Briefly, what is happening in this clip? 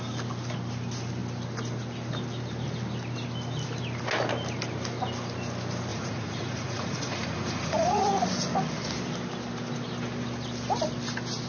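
Hens clucking now and then, short calls at intervals, as they peck at scratch in straw.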